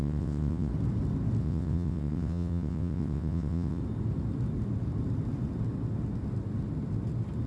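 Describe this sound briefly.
Boeing 737-800 jet engines at takeoff thrust heard from inside the cabin over the wing: a loud, steady low rumble during the takeoff roll.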